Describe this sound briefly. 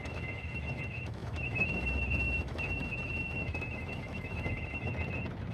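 A steady high-pitched whistling tone, with a fainter lower tone beneath it, held almost without a break over a low rumble.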